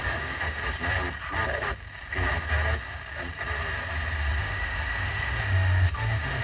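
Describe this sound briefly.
Car FM radio on 100.0 MHz receiving Spanish news station RNE 5 from Zaragoza by sporadic-E skip, over a long-distance path. Faint talk from the station comes and goes through steady static hiss, with a few brief dropouts as the signal fades, over a low rumble.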